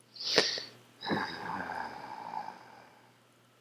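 A man's short, sharp nasal burst about half a second in, followed by a longer voiced, non-speech sound that lasts about two seconds and fades out.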